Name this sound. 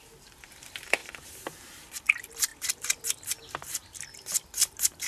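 spray paint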